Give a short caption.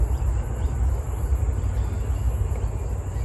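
Steady high-pitched chorus of insects, faintly pulsing, over a low rumble.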